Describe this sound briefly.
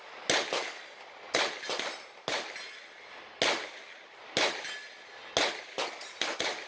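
Gunfire from several shooters at once on a firing range.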